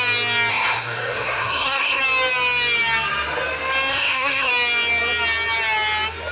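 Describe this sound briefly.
Electric hand planer running continuously as it shaves a solid wood door frame. Its steady whine dips and rises slightly in pitch with each pass as the cutter takes load.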